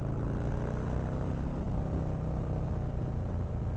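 Harley-Davidson Milwaukee-Eight 114 V-twin on a 2020 Low Rider S running through a Two Brothers Racing (TBR) 2-into-1 exhaust, heard from the rider's seat while cruising at a steady speed. The exhaust note is a deep, even rumble.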